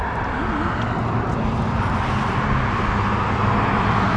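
Engine noise of a motor vehicle on the road alongside, growing steadily louder.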